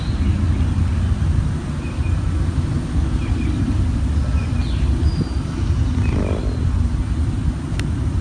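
Outdoor ambience: a steady low rumble with faint, short bird chirps now and then.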